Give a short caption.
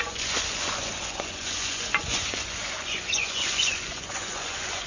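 Gloved hands mixing boiled potato fingers through batter in a large metal pot.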